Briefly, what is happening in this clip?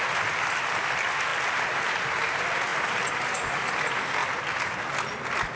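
A large congregation applauding.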